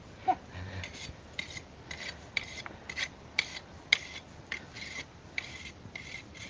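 Scythe blade slicing through tall grass in short strokes: a crisp, rasping swish, about two or three cuts a second.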